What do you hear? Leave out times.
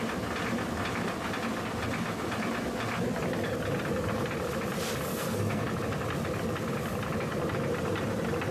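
Water-driven millstone running and grinding grain.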